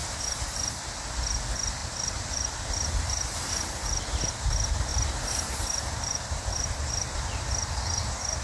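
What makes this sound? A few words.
insect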